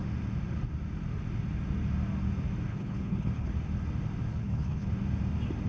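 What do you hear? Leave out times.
Steady low mechanical hum of a running engine, unbroken and even in level, with a few steady low tones in it.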